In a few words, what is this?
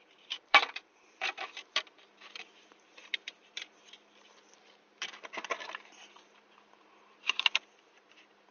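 charging cable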